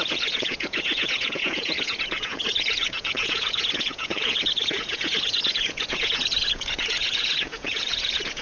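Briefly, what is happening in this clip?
Black stork chicks calling rapidly and continuously on the nest, begging for food while the adult feeds them.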